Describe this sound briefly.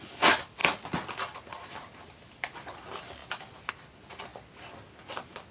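Plastic blister packaging of a Hot Wheels card crackling and tearing in a child's hands as the toy car is worked out. Irregular crackles.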